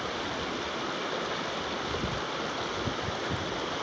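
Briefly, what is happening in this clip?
Shallow mountain stream rushing and splashing over rocks in a steady, continuous wash of water noise, with a few brief low thumps now and then.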